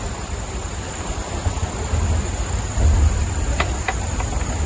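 Insects chirring steadily on one high pitch, over a low rumble, with a few faint clicks about four seconds in.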